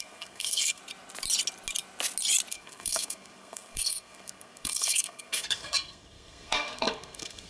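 Slotted metal spoon scraping and clinking against a stainless steel saucepan as boiled mushroom pieces are scooped out and moved to another pot: a run of short, irregular scrapes with several sharp clicks.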